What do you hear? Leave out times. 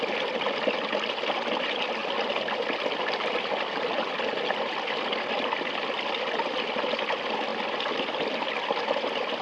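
Shallow stream running over rocks, a steady, unbroken trickling and splashing of water.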